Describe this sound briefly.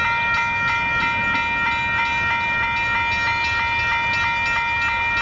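An LIRR train's multi-chime air horn sounding the grade-crossing signal: two long blasts, a short one and a final long one as the train approaches the crossing.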